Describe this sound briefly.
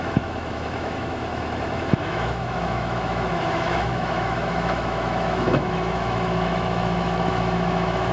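Bobcat S630 skid-steer loader's diesel engine running steadily as it drives and lifts its bucket arms.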